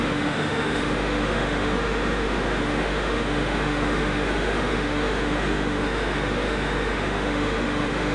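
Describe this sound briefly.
Rotary lawnmower's small pull-start petrol engine running steadily at one even speed.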